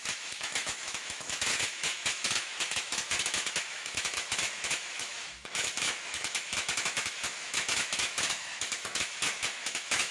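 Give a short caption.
A long string of red firecrackers going off in a continuous, rapid crackle of loud bangs.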